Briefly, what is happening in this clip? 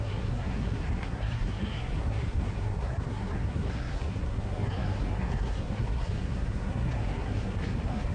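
Birds calling over open water.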